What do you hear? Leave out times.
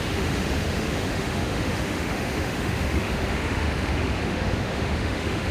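Sea waves breaking and washing up a sandy beach in a steady, continuous surf, with a low wind rumble on the microphone underneath.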